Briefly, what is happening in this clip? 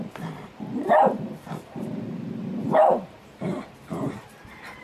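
Small shaggy dog barking, single barks and quick runs of two or three, about a dozen in all, with a low growl running between many of them; it is barking at the echo of its own barks.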